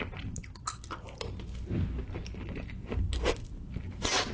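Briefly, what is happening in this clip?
A person biting and chewing chocolate layer cake: irregular crunches and clicking mouth sounds in uneven clusters, over a faint steady hum.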